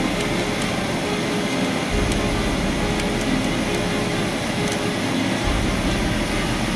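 Cabin noise of a Boeing 737-800 in flight, heard from a window seat over the wing: the CFM56 jet engines and airflow make a steady loud rush with a low hum.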